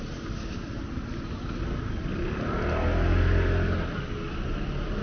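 A motor vehicle passing close by on a city street: its engine and tyre noise swell up to a peak about three and a half seconds in and fade away again, over a steady street background.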